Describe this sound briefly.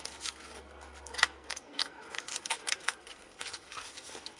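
Loose potting soil being scraped and dug out by hand in a plastic air-layering pot: irregular, crisp scratches and crackles of soil and fingers against the pot, uncovering the new roots.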